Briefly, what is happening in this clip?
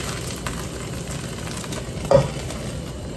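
Oil sizzling softly in a stainless steel skillet on a gas burner.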